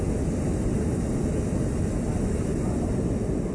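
Hot-air balloon propane burner firing in one long, loud, steady blast, a rushing noise heavy in the low end.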